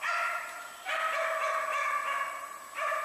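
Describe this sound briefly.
West Siberian laikas barking in quick runs of barks with short pauses between, each bark echoing briefly among the trees: hunting dogs baying a moose they have found and are holding.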